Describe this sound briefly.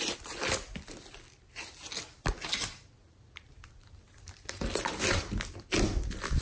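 Glossy slime being kneaded, stretched and pressed by hand: sticky crackles and squelches in irregular clusters, with a few brief quiet pauses.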